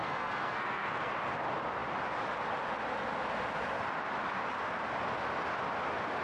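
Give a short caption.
Steady motorway traffic noise: the tyres and engines of lorries and cars passing at speed on a multi-lane motorway.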